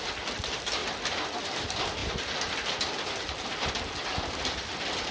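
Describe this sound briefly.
Steady heavy rain from a thunderstorm falling on grass and a pond, dense with sharp drop hits.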